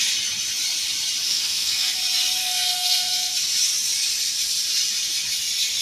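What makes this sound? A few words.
steam locomotive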